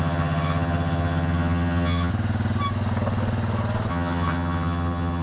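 Quad bike engine idling steadily with a fast, even putter.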